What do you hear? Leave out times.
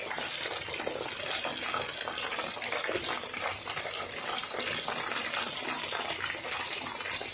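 Chicken wings frying in hot oil in a pan: a steady sizzle with many small pops and crackles scattered through it.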